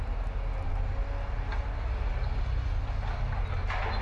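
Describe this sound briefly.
Heavy diesel machinery running: the Hitachi excavator and wheel loader give a steady low rumble.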